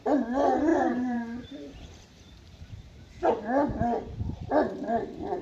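Pakistani bully dog (bully kutta) giving loud, drawn-out, wavering barks: one long one shortly after the start, then three shorter ones in quick succession in the second half.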